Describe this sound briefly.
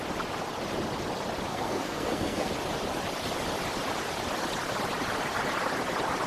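Sea surf breaking and washing over rock ledges.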